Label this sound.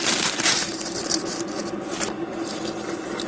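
running water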